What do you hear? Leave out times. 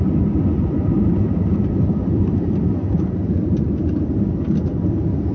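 Airbus A321neo jet engines heard inside the cabin at high thrust during the takeoff roll: a loud, steady roar with a few steady whining tones.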